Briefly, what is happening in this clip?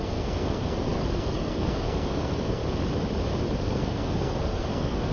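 Steady wind noise buffeting the microphone of an airborne camera: an unbroken, loud rush with most of its weight low down and no engine tone or other events in it.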